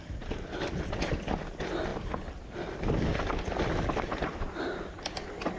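Electric mountain bike ridden over a rough trail: tyres running over dirt, with irregular knocks and rattles from the bike. It gets louder about halfway through.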